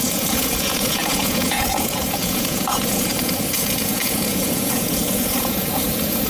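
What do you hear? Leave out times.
Cubed potatoes sizzling as they fry in a small non-stick pan on a canister camp stove. Now and then a knife turning them clicks and scrapes against the pan.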